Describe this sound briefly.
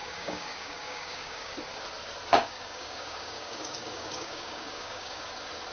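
Steady sizzling hiss of food frying in a pan on the stove.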